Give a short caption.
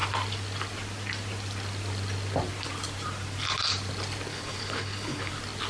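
A man biting and chewing a bone-in piece of fried chicken.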